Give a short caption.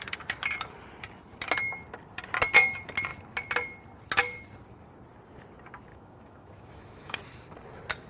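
Metal tripod being unfolded and set up.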